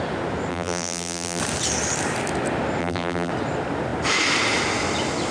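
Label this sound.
cigarette smoking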